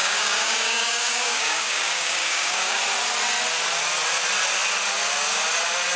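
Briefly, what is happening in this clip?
Several quarter-scale RC sprint cars' small two-stroke gas engines racing together, with overlapping whines that rise and fall as each car accelerates down the straights and lifts for the turns.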